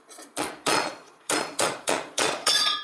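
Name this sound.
hammer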